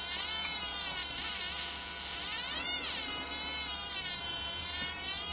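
High-voltage flyback transformer and spark gap buzzing steadily with a hiss. Faint whining tones glide up and down as the flyback's drive frequency is swept, most clearly a rise and fall about halfway through.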